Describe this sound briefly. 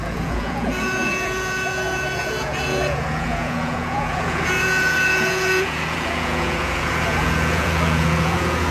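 Crowd voices over idling truck engines.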